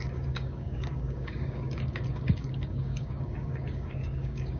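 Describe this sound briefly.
Cat chewing chunks of wet food off a plate: faint, irregular small clicks of chewing, over a low steady hum.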